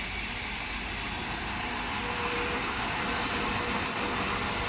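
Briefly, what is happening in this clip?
Train of rail track-maintenance machines and a crew coach rolling past on the rails.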